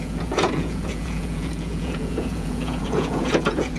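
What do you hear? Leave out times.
Cat 434E backhoe loader's diesel engine running steadily while its rear bucket digs into rubble. Repeated clanks and scrapes come from the steel bucket striking and dragging curbstones and broken concrete.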